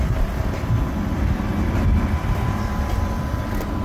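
Ford F-150's 5.0-litre V8 idling: a faint, steady low rumble.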